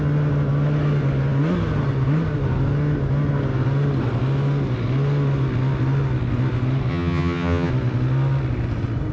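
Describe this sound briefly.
2024 Polaris 9R Khaos snowmobile's two-stroke twin running under way through its RPM titanium chambered muffler, a steady engine note with small rises and dips as the throttle moves.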